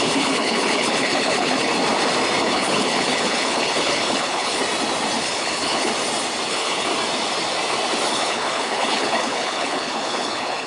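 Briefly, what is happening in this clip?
EF66 electric locomotive hauling a long container freight train past at speed.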